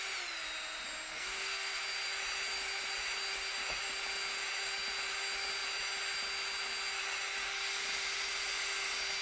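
Cordless drill with a whisk mixing paddle running at a slow setting, stirring smoothing paste in a plastic tub as extra powder is worked in to stiffen it. The motor whine wavers briefly, steps up slightly in pitch about a second in, then runs steadily.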